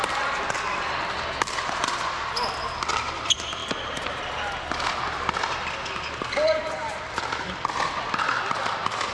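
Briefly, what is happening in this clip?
Sharp pops of pickleball paddles striking plastic balls, many scattered irregularly through, with players' voices talking underneath.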